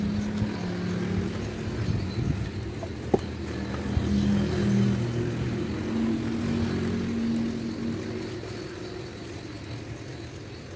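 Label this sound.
handling noise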